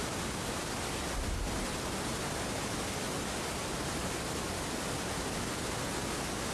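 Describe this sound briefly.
Steady, even hiss of room tone and recording noise in a quiet church.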